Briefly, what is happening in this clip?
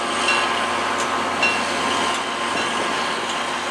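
NJ Transit GP40PH-2B diesel locomotive, an EMD 16-645 two-stroke, running steadily while standing still.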